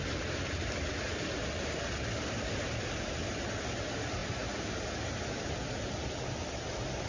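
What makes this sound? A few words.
noise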